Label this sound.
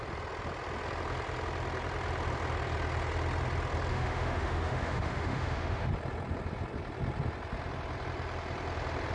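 tractor engine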